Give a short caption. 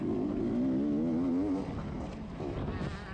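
Beta 300RR's two-stroke single-cylinder engine heard from on the bike, revving up and down again and again as the throttle is opened and closed through the turns and straights of a motocross track, with short drops in revs off the throttle.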